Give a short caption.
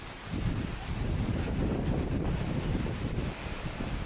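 Steady rushing roar of a tall waterfall pounding into a pool.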